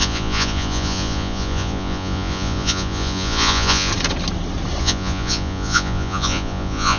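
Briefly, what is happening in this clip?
Close-up chewing and biting of a sandwich on a Kaiser roll, with many small wet clicks of the mouth.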